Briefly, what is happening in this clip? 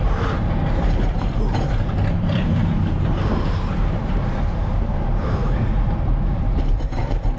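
Steady wind buffeting and road rumble on the microphone of a bicycle rolling along a street.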